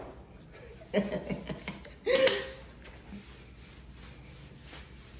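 A thump right at the start, then a woman's brief chuckling about one and two seconds in, followed by quiet room tone.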